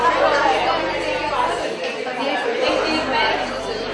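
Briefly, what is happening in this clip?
Speech only: several people talking at once, with no clear single speaker.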